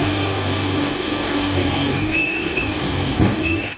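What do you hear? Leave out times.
Ryobi One+ HP brushless hammer drill, set to drill mode, boring a 3/8-inch bit into a stack of wood blocks. A brief blip of the trigger.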